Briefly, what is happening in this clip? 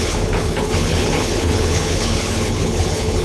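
1987 Valmet-OTIS hydraulic elevator in motion.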